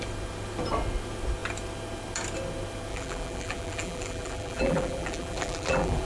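Wire whisk knocking and scraping against a glass mixing bowl while batter is whisked by hand: faint, irregular clicks a second or so apart, over a faint steady hum.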